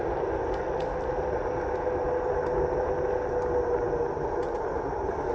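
Onewheel electric skateboard rolling along an asphalt path: the hub motor whines at a fairly steady pitch over the rumble of the tyre on the pavement, with a few faint ticks.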